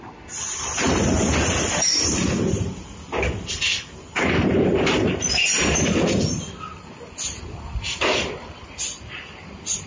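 Bus air brakes and pneumatic doors hissing: a loud blast of air starts suddenly about half a second in, followed by a string of shorter hissing bursts.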